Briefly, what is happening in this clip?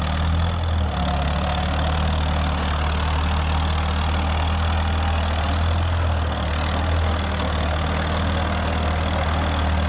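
A 1930s US Forest Service Trail Tractor, a small crawler tractor with a carbureted engine, running steadily as it drives.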